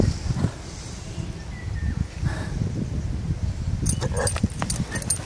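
A horse moving off on a sand arena: hoof steps, with a run of sharp clicks and knocks near the end, over a steady low rumble.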